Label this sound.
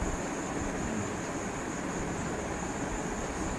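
room noise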